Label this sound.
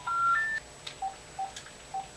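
telephone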